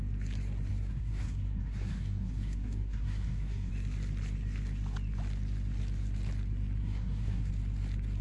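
Nylon dome-tent fly handled and its door zip pulled open, faint clicks and scrapes under a steady low rumble. A short rising-and-falling cry comes at the very start.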